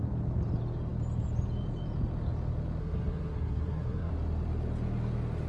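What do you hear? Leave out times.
A narrowboat's engine running steadily under way, a low even hum, with water washing along the hull.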